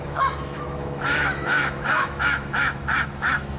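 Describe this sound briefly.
A flock of Canada geese honking on the water.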